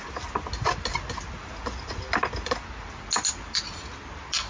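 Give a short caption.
A utensil beating against a bowl.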